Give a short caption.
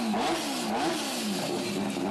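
Turbocharged four-rotor rotary engine of a Mazda RX-7 FD3S revving hard while the car stands still, loud.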